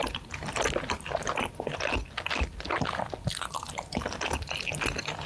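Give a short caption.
Close-miked wet chewing and mouth sounds of spicy flat rice noodles (kwetiau) in thick saucy broth: a steady run of sticky clicks and squelches.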